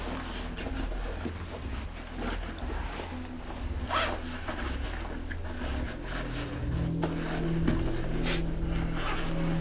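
Cloth rustling and zippers scraping as hands rummage through fabric school backpacks, in short irregular strokes. A steady low hum runs underneath and grows a little louder near the end.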